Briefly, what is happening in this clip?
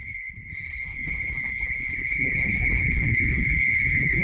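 A steady high-pitched chorus of night-calling animals in the field, holding one unbroken pitch, over a low shifting rumble of noise on the microphone.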